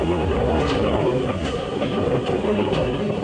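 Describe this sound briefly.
Narrow-gauge 0-4-2T steam tank locomotive GELERT running slowly past with its carriages, a steady low running noise with scattered sharp clicks from the wheels and stock.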